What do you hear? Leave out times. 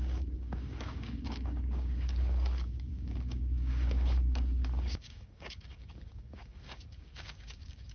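Twine being wound and pulled tight around the bundled tops of a stick tepee frame, with many small creaks, crackles and rustles from the sticks and rope.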